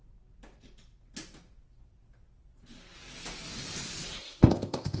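Die-cast toy car rolling down an orange plastic Hot Wheels track with a building rattling rumble, then landing with a sharp clatter about four and a half seconds in and bouncing a few times. A couple of small clicks come before the run.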